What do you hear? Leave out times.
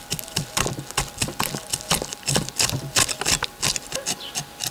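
Knife scaling a large carp on a tabletop: a run of sharp scraping strokes and clicks as scales come away.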